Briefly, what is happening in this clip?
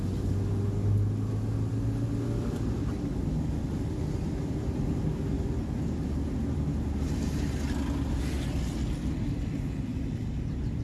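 Car driving on a wet road, heard from inside the cabin: a steady low rumble of engine and tyres.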